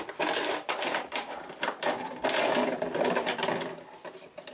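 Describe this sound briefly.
Puppies chewing and tugging at an empty plastic water bottle.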